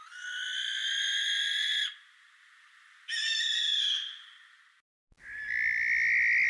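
Barn owl giving three long screeching calls, each lasting one to two seconds with short gaps between. The last one cuts off abruptly.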